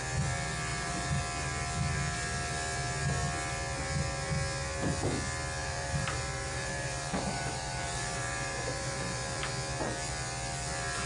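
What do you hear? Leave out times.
Electric pet clippers with a guard comb attached, running with a steady buzz as they are worked through a dog's fine coat.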